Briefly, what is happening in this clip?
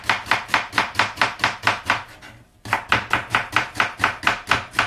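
Kitchen knife chopping an onion on a plastic chopping board.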